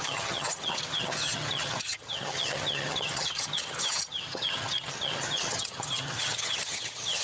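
Chicks peeping over and over, short falling peeps about three a second.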